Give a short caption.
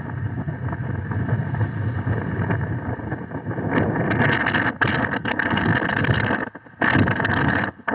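Road traffic: engines and tyres of passing cars, vans and buses, a steady rumble.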